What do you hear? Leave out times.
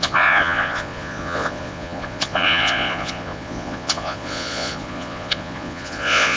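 Close-up eating sounds: a person chewing a grilled chicken wing, with many sharp mouth clicks and smacks and several louder airy sucking sounds.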